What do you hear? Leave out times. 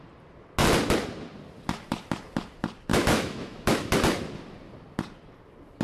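Heron Fireworks Professional Powerbox 1, a 144-shot, 25 mm compound firework cake, firing without a pause. Sharp shots and aerial bursts come one after another, some singly and some in quick runs of several.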